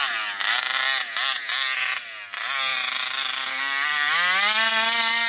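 RCMAX 80cc two-stroke gas engine of a 1/5-scale RC monster truck, on its first tank of break-in fuel, revving in quick throttle blips. It drops off briefly about two seconds in, then climbs and holds a steady high run as the truck accelerates.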